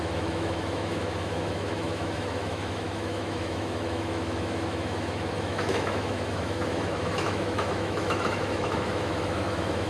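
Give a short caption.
Low steady machine hum.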